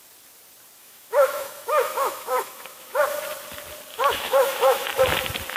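Jämthund (Swedish elkhound) bay-barking at a moose: a run of short barks, two or three a second in uneven bunches, starting about a second in. Each bark rises and falls in pitch. Low thumps come in under the barks in the second half.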